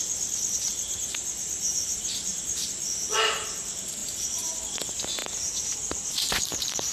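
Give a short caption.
Steady high-pitched chirring of night insects such as crickets.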